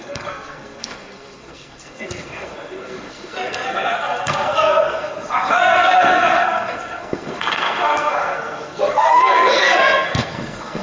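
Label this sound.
referee whistle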